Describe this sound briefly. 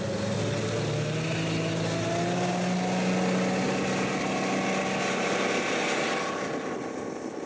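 Yamaha 275 outboard motor on a bass boat accelerating away.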